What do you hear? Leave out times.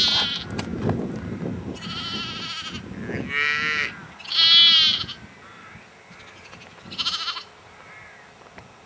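Sheep bleating over and over.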